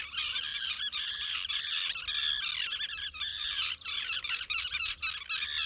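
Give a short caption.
A group of common terns calling, with many high-pitched calls overlapping one another without a break.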